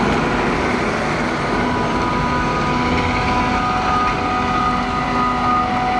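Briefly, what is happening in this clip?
Claas Jaguar 870 forage harvester chopping maize, with a Fendt tractor and silage trailer running alongside.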